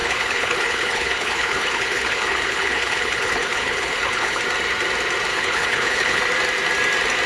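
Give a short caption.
KitchenAid stand mixer running steadily, its wire whip beating frothy egg whites with sugar and cornstarch in a stainless steel bowl. The motor gives an even, high whine.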